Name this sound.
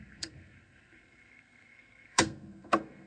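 washing machine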